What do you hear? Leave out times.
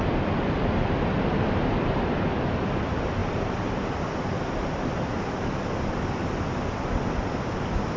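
Steady rush of water from the Ras el Ma mountain spring and the stream it feeds, with no pitch or rhythm.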